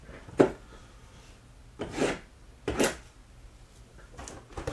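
A cardboard hobby box of Onyx Vintage football cards being handled and set down flat on a table mat. A sharp knock comes about half a second in, then two short scraping rubs of cardboard around two and three seconds in, and a few faint ticks near the end.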